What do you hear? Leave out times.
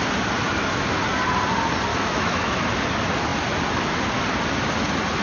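Steady rush of splash-pad fountain jets spraying up and splashing down onto shallow water, with faint children's voices in the background.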